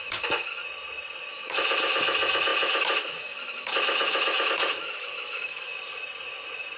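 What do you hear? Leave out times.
An RC Sherman M4A1 (76) tank's Clark sound module plays a steady engine idle through its small speaker.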